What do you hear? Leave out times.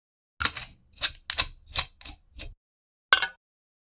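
A run of separate kitchenware Foley samples with dead silence between them.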